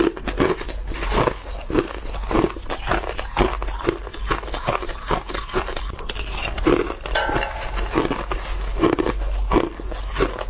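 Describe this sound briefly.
Soft shaved ice being chewed and crunched close to lapel microphones, a dense run of quick crunches with no real pause, mixed with a metal spoon scooping into the ice in a glass bowl.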